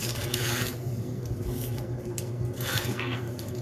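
Silicone spatula spreading thick hot caramel over saltine crackers in a foil-lined pan: soft, sticky swishing scrapes, one at the start and another about three seconds in. A steady low hum runs underneath.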